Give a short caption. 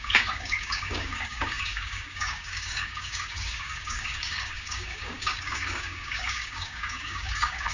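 Butter sizzling in a frying pan on the hob, a steady hiss full of small crackling pops, with the clicks of a knife on a wooden chopping board.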